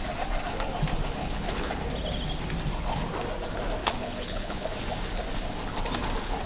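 Birds calling, short faint notes over a steady noisy background with a low rumble and a few sharp clicks.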